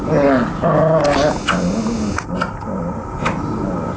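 Puppies whimpering and growling in short wavering cries during the first second and a half, then lower growls, with a few sharp clicks, the loudest about two and a half seconds in.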